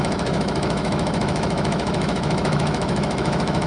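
Domestic sewing machine running steadily at a fast, even stitching rhythm during free-motion thread painting.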